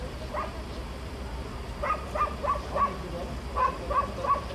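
A dog barking repeatedly: short, sharp barks in runs of three or four, about three a second.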